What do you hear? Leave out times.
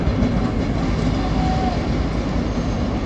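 Passenger train hauled by a pair of MÁV class 418 locomotives rolling away through a rail yard: a steady low rumble with wheels clicking over rail joints, fading slowly as it recedes.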